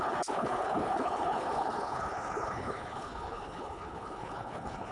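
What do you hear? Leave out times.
Mercury 60 hp three-cylinder two-stroke outboard running in neutral.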